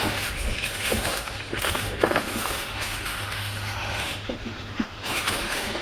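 Mountain bike rolling along a trail covered in dry fallen leaves: tyres crunching through the leaves, with light metallic clinking and rattling from the bike.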